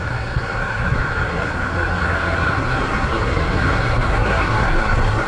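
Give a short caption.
Boeing 737 MAX's CFM LEAP-1B turbofan engines at takeoff thrust as the jet accelerates down the runway: a steady rumble and hiss with a faint whine, growing louder as it comes closest.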